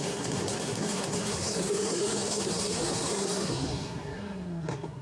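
Sebo upright vacuum cleaner running steadily with a high rush of air through its hose as it sucks dust off a vacuum filter, then switched off about three and a half seconds in, the motor's pitch falling as it winds down, followed by a sharp click near the end.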